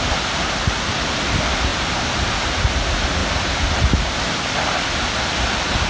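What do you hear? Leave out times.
Gartmore Falls, a waterfall about 25 m high, pouring steadily onto rocks: a loud, unbroken rush of falling water.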